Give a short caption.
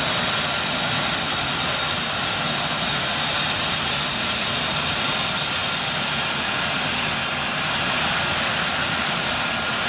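Eurocopter EC135 twin-turbine helicopter running on the ground, its turbines giving a steady high whine over an even rushing noise.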